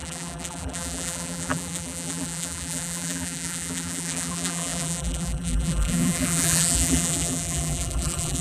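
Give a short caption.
Car driving on a wet road, heard from inside the cabin: steady engine and road rumble under a high tyre hiss, with scattered light ticks.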